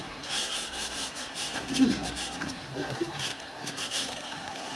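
Anycubic Chiron 3D printer moving its bed, with a faint rubbing hiss from the Y-axis and a few short creaks about two, three and four seconds in. The cause is a misaligned belt rubbing against the Y-axis motor pulley.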